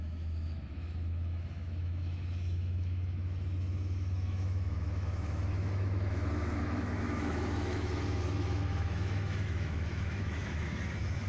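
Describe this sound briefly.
DL-class diesel-electric locomotive approaching and passing.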